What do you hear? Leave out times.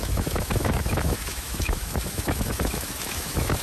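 Torrential rain beating down: a dense, loud hiss broken by many irregular thumps and crackles.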